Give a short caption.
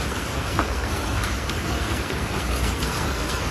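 Heavy rain falling steadily, with scattered drops ticking close by.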